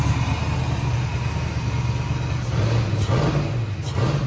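1990 Camaro's fuel-injected V8 engine running loudly, with two short throttle blips about three and four seconds in as the throttle is worked by hand at the throttle body.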